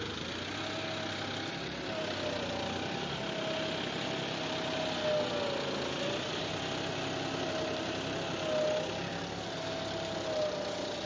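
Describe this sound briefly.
John Deere tractor's diesel engine running under load while pulling a tillage implement through stubble soil, getting louder as it comes closer.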